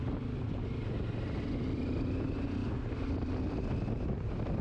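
Benelli TRK 702's parallel-twin engine running steadily at road speed while the motorcycle is ridden, with wind rushing over the microphone.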